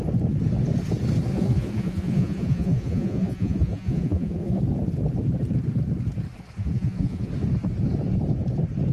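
Wind buffeting an outdoor phone microphone: a loud, gusting rumble, with a short lull about six and a half seconds in.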